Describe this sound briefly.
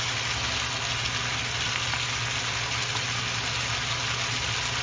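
Chicken drumsticks and ginger sizzling in a nonstick frying pan, a steady hiss as the chicken's own juices cook off, turned now and then with a spatula. A steady low hum runs underneath.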